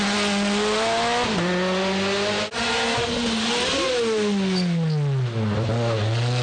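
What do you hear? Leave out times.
Rally cars' engines revving hard through a bend one after another, among them a Citroën C2 and a Renault Clio. Each engine's pitch climbs through the gears and drops at the shifts and lifts.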